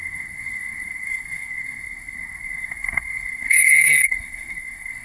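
A single loud whistle blast about three and a half seconds in: one steady high note lasting about half a second, over a low background rumble of wind and the motor boat.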